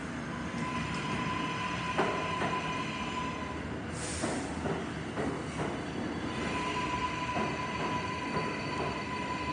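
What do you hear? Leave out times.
R142A subway train pulling into an underground station, its steel wheels squealing in a long steady high-pitched squeal and knocking over the rail joints.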